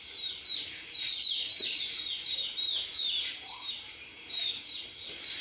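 Small bird chirping faintly and repeatedly, a few short chirps a second, each dropping in pitch.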